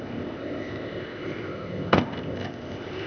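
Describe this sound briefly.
Sport motorcycle engine running under way.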